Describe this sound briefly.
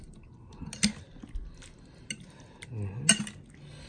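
A metal fork clinking and scraping against a ceramic bowl as it stirs through a salad.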